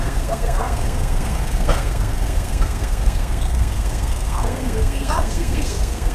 Jezycki Market, Poznan - market fan
recored at a vegetable market located in the heart od Jezyce district. vendors offering their goods, packing items. rumor of customers moving around, asking about prices and availability of produce. traffic from streets around the market. clearly audible rattle and hum is coming from a nearby fan attached to the stall in order to move air under thick stall roofing. (roland r-07)